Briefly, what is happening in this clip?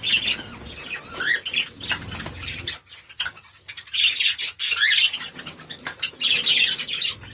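Cockatiels chirping and calling over and over in their breeding cages.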